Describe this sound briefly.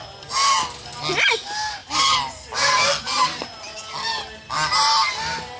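A penned flock of white domestic waterfowl honking over and over.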